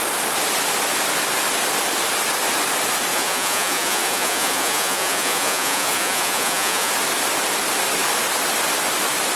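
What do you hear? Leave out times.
Waterfall in strong spring flow, water pouring over wide rock ledges into a pool: a steady, even rush that is mostly hiss with little low rumble.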